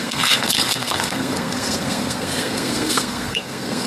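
Small hard plastic toys being handled and set down: a quick run of light clicks and taps in the first second, then one sharper click about three and a half seconds in.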